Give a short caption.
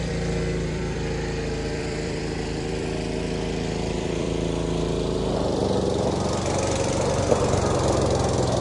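1978 John Deere 316 garden tractor's freshly rebuilt Onan twin-cylinder engine running steadily as the tractor is driven across the pad. Its note shifts with throttle and load.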